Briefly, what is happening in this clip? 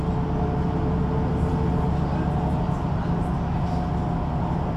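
MAN NG 313 articulated city bus under way: its diesel engine and ZF automatic gearbox run at a steady pace, a constant drone with a steady higher tone over road noise.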